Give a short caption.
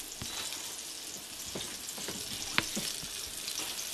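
Batter-coated oyster mushroom pieces frying in avocado oil in a small pan: a steady sizzle.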